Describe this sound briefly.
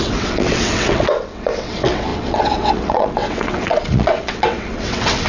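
Hands handling small plastic pony toys and a small lidded box: scattered clicks, taps and rustles as the box is opened and closed and toys are set down.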